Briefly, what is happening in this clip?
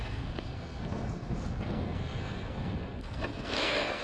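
Wind buffeting the microphone of a fast-moving camera, over a continuous scraping rumble of ski edges sliding on hard-packed snow.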